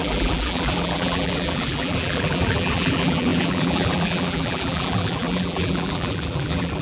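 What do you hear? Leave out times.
Märklin H0 model trains running on the layout's track.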